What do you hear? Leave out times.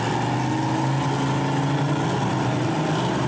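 Mud-bog vehicle engines revving in deep mud and water.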